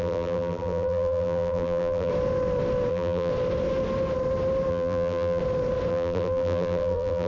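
A 7-inch FPV quadcopter's brushless motors and propellers whining steadily in fast flight, two close tones wavering a little in pitch and rising slightly around the middle, over a steady rushing noise.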